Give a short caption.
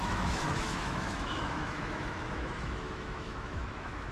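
A car passes close by on a city street.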